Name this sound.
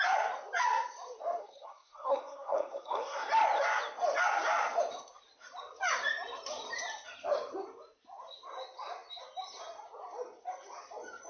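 dog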